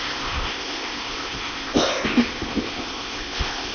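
A person coughs once, about two seconds in. Under it runs a steady wet swishing hiss of small dried fish being rubbed and washed by hand in a basin of water.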